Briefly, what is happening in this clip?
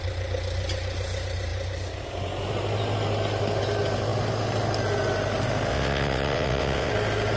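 Tractor engine running steadily.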